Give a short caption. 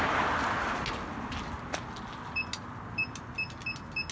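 Storage-facility gate keypad beeping as a code is punched in: about a dozen short high beeps.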